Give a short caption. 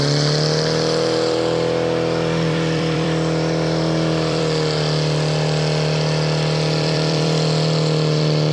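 Volga-based race car's engine running, its revs rising and falling as it drives.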